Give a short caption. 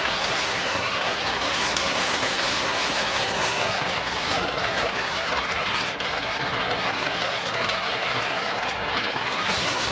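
Strong wind blowing across the microphone in a loud, steady rush, with small lake waves breaking along the shore.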